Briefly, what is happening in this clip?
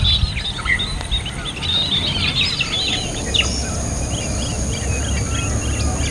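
Birds calling.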